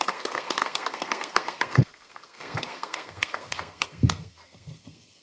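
Applause from a small audience and the panel, dense for about three seconds, then thinning out and dying away about four seconds in. A low thump about two seconds in is the loudest sound.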